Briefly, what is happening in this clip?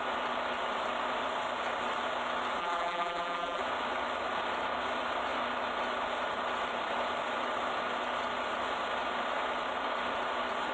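Semi-truck diesel engine idling, a loud steady rumble and hum that does not change.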